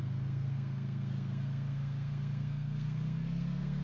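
Vehicle engine running loudly and steadily, its pitch climbing a little from about three seconds in as it revs up.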